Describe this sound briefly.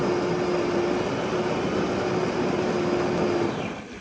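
De'Longhi PrimaDonna Avant coffee machine frothing milk through its milk carafe spout.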